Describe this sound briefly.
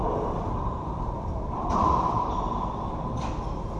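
Racquetball rally in an enclosed hardwood court: about four sharp, echoing smacks of the ball off racquets and walls.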